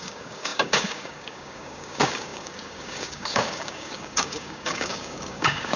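Hi-Lift jack being pumped, lifting a stuck off-road vehicle: sharp metallic clacks of the jack's mechanism, roughly one a second, with a few lighter clicks between.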